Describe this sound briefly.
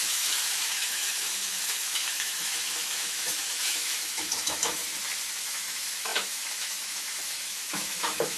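Thin cuts of meat frying in hot oil in a pan.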